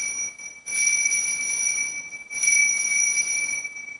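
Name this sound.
altar bell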